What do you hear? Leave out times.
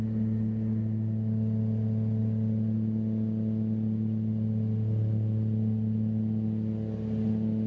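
Turboprop engine and propeller of a small twin-turboprop plane (Embraer Bandeirante), heard from the cabin beside the wing: a steady low, pitched drone.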